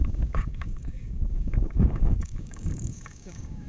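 Wind rumbling and buffeting on the microphone of a paraglider-mounted camera as a tandem lands, with scattered knocks and rustles from the harness and lines.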